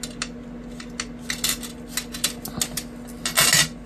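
Light clicks and taps of hands and a bead-handled craft pick working on a glass craft mat, coming more often after the first second and a half. A louder short clatter comes near the end.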